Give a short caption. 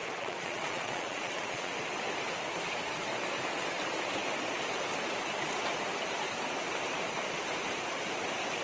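Shallow rocky stream rushing and splashing over boulders, a steady even rush of water.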